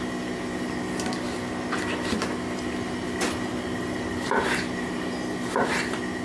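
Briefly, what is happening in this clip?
Chef's knife cutting Roma tomatoes on an end-grain wooden cutting board.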